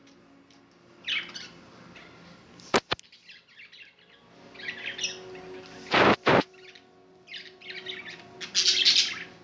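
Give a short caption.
Budgerigars chirping and chattering in their cage, a steady run of short high calls. Two sharp knocks.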